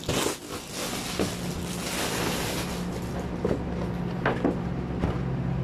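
Clear plastic wrapping crinkling and rustling as a plastic face shield is unwrapped and handled, with two sharp clicks a little over halfway through.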